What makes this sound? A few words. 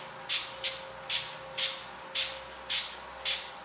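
spray bottle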